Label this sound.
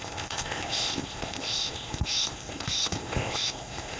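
handling noise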